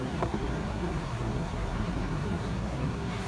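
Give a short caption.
Steady background hum and noise, with two sharp clicks and a short scrape as a knife blade is worked along the wooden bead molding of a door panel.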